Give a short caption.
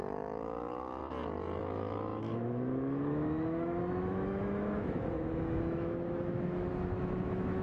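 1999 Kawasaki ZX-9R Ninja's inline-four engine accelerating hard through the gears.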